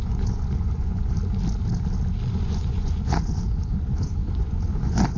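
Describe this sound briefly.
Steady low wind noise buffeting the microphone of a camera riding on a moving bicycle, with scattered clicks and rattles from the bike over the pavement.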